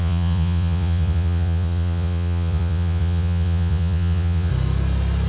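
Side-by-side UTV engine running steadily under way, a loud, even low rumble heard from inside the open cab.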